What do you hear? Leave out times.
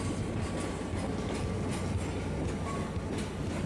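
A JNR DE11 diesel-hydraulic shunting locomotive running past with container wagons: a steady low engine rumble, thin high-pitched wheel squeal, and irregular clicks of wheels over the rail joints.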